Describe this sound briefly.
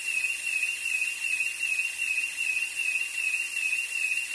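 A security smoke (fog) system set off: its alarm sounder gives a loud, high-pitched warbling tone over the steady hiss of the smoke generator discharging. Both start suddenly.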